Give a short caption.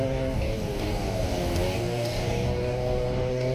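Small single-cylinder engine of a Solex moped running at racing speed, heard from on board.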